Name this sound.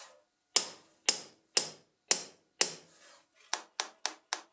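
hammer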